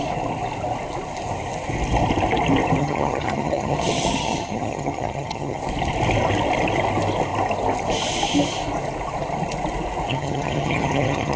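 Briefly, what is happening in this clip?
Underwater recording of a scuba diver breathing through a regulator.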